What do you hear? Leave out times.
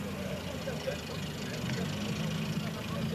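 Car engines running as modified cars drive slowly past one after another, their pitch rising and falling as each one goes by, with voices from a crowd.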